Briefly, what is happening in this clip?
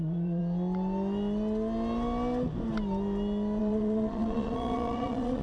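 Lotus Exige S engine heard from inside the cabin.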